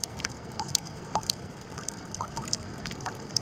Royal National Park, NSW, Australia - Water drops near the edge of a coastal cliff
Recorded with an Olympus LS-5.
Royal National Park NSW, Australia, 5 July